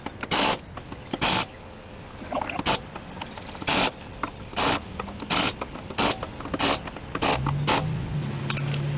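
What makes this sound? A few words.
impact wrench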